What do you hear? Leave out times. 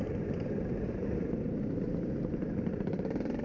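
Scooter engines running in a moving pack of classic scooters, heard from the rider's own scooter.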